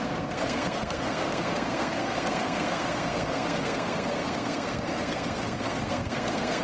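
Trane XB1000 3-ton central air conditioner condenser running, its new fan motor spinning the fan at full speed: a loud, steady rush of air blowing up through the top grille.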